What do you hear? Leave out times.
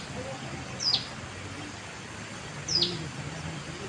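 A small songbird calling.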